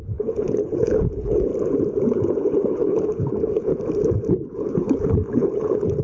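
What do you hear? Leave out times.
Muffled underwater rushing and gurgling of water against an underwater camera.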